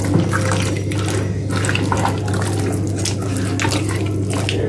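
Wet squelching and smacking of a hand kneading chicken pieces in a thick, sticky spiced flour-and-egg marinade, in short irregular squishes, over a steady low hum.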